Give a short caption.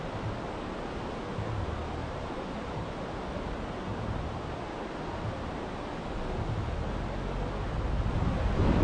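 A few faint clicks.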